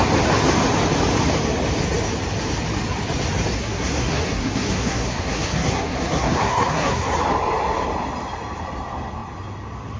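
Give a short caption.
Freight train of covered cement hopper wagons rolling past, with a steady rumble and clatter of wheels on the rails.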